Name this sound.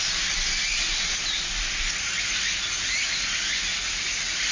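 river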